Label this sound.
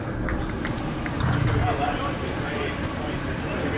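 baseball game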